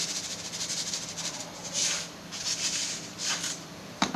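Salt sprinkled by hand onto rice stuffing in a glass bowl: a faint, dry hiss of falling grains in a few short bursts. Near the end comes a quick run of sharp clicks.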